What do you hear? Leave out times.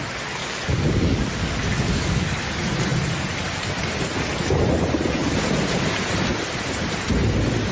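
Steady rain with repeated low rolls of thunder.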